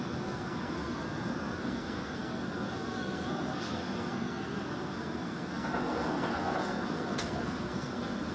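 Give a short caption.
Gwangju Metro Line 1 train running at speed, a steady rumble of wheels on rail heard from inside the car.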